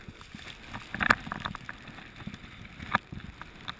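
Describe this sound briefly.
Steady scraping hiss of sliding down packed snow on a slope, with scattered sharp knocks and clicks and some wind on the microphone.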